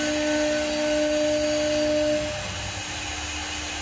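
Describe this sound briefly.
CNC wood lathe machining a spinning wooden column with its high-speed planer cutterhead: a steady pitched machine whine with wood-cutting noise.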